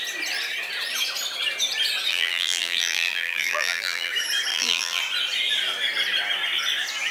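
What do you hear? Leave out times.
White-rumped shamas singing in competition: a dense, unbroken tangle of rapid, varied whistled notes and short glides from several birds at once.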